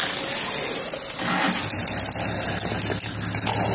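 Safari vehicle engine idling, a steady low hum that comes in about halfway through, over scattered crackles and clicks.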